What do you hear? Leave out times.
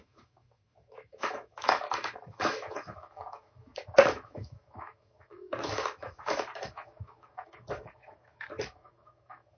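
Kittens batting at a plastic Tower of Tracks cat toy: the balls rattle and roll around its plastic tracks in irregular spells, with sharp clicks and knocks between them.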